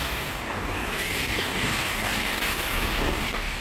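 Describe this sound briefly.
Steady rain with car tyres hissing on a wet road as traffic passes.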